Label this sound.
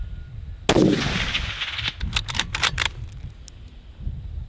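rifle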